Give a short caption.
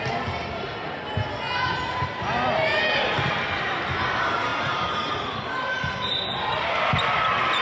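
Indoor volleyball play in a large, echoing sports hall: balls being struck and bouncing.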